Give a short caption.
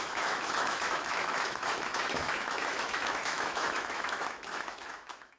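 Audience applauding, many people clapping at once.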